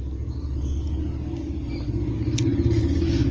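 A steady low rumble that slowly grows louder, with a couple of faint clicks near the end.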